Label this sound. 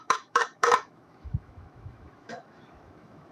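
plate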